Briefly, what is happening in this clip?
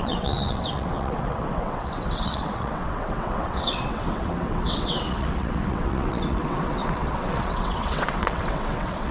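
Small birds chirping and twittering repeatedly over a steady outdoor background noise.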